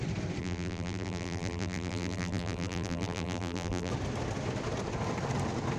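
Touchless automatic car wash spraying coloured tri-coat foam over the car, heard from inside the cabin: a steady rushing hiss with a low machinery hum beneath it.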